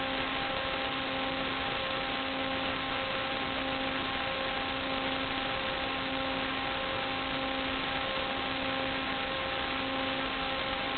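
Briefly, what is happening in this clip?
Steady electrical hum with hiss: a set of fixed tones over an even hiss. The lowest tone pulses slowly and evenly. It is noise on the audio of a recorded video feed, not a sound from the scene.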